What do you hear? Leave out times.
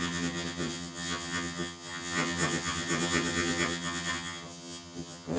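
Coloured pencil shading on paper in quick back-and-forth strokes: a soft, rapid scratching that comes in spells with short pauses between them.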